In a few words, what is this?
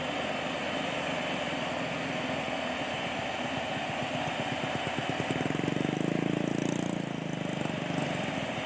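combine harvester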